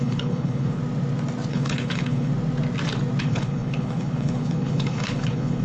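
Computer keyboard keys clicking in a few short runs of typing over a steady low hum.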